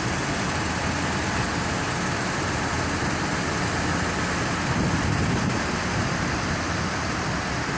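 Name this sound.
siren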